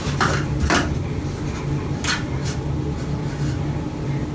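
Soft rustling and a few light taps as a baby plays with toilet paper and its cardboard tube on a wall-mounted holder, over a steady low hum.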